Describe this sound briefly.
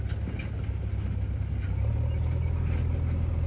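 Diesel engine of a JCB backhoe loader running under working load, its revs stepping up and down several times.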